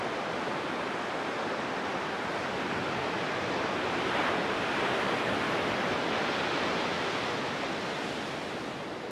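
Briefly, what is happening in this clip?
Pacific Ocean surf breaking on a beach.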